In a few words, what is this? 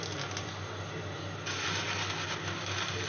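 boiling water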